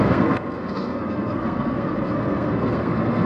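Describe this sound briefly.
Diesel engine of a Peterbilt semi truck running as it pulls a loaded flatbed trailer slowly through the lot, growing louder as it comes closer.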